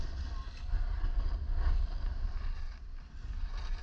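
Wind buffeting an action camera's microphone in a low rumble, over the rasping hiss of edges sliding and carving across packed snow on a downhill run.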